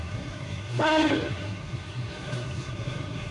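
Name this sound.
locomotive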